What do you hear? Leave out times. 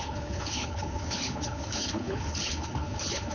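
Bakery work clatter: many short metal scrapes and clinks at irregular intervals, over a steady hum.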